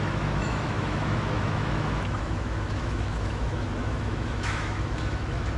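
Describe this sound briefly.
Steady low hum and rumble of commercial kitchen equipment, with a few scattered clinks of metal utensils and pans.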